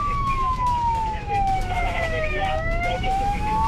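Fire engine's wailing siren heard from inside the moving truck: the pitch starts high, falls slowly for about two and a half seconds, then rises again. A steady engine and road rumble runs underneath.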